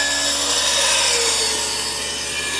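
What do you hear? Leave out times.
Table saw with its blade tilted, ripping a corner off a square wooden turning blank, the blade cutting steadily.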